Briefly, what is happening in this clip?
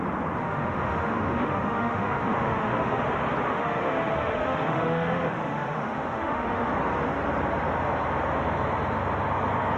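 Diesel engines of articulated lorries, Scania and Renault Magnum tractor units, running as they pull slowly past one after another.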